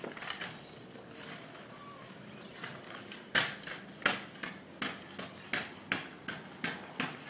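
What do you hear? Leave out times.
MGP stunt scooter rolling and clattering on rough concrete.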